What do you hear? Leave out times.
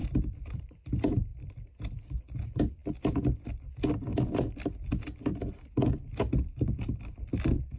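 Plastic 3x3 speedcube being turned rapidly with one hand: quick, irregular runs of clicking and clacking as the layers snap round, with a couple of short pauses.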